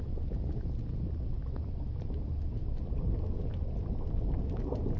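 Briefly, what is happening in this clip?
Erupting volcanic vent giving a steady, deep rumbling roar, with faint scattered crackles above it.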